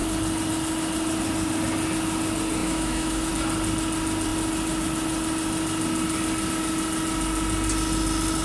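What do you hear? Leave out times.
Common-rail injector test bench running: its drive motor and high-pressure pump turning at 300 rpm with a steady hum and a constant mid-pitched tone, building rail pressure up to a 35 MPa setpoint.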